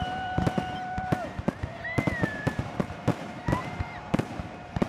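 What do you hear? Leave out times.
Fireworks finale heard close up: aerial shells bursting in rapid succession, a dense, continuous barrage of bangs and crackles with no pause.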